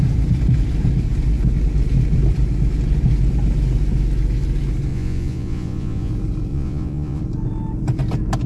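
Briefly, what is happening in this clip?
Inside a car's cabin.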